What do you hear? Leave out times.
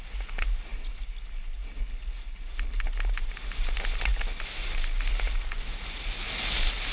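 Wind buffeting the microphone of a camera on a downhill mountain bike tearing down a dirt trail, over a constant clatter of small ticks and knocks from the tyres on dirt and stones and the bike rattling.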